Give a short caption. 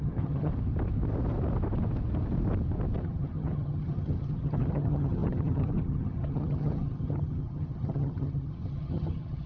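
Steady wind buffeting the microphone of a camera moving fast down a road, a dense low rumble with faint scattered knocks.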